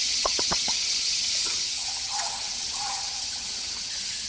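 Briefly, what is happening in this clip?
Rainforest ambience: a steady, high-pitched insect hiss.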